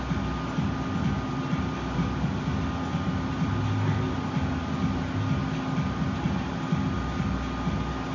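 Steady low machine hum of café equipment, with a faint constant tone held above it.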